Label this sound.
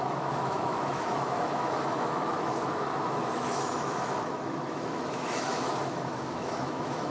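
car interior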